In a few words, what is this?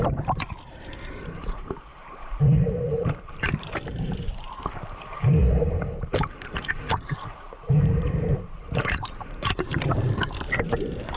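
snorkel breathing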